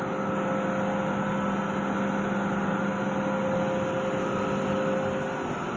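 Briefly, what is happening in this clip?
COAIRE AS102 rotary screw air compressor running: a steady hum with a constant whine above it, unchanging throughout.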